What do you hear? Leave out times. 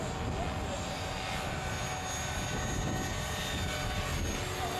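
Electric 450-size RC helicopter in a Hughes 500 scale body flying: the steady high whine of its motor and drive gears with the whir of the rotor. The pitch wavers and shifts as it manoeuvres.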